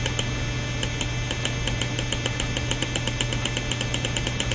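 Computer mouse scroll wheel ticking: a faint, steady run of small, evenly spaced clicks, about five a second.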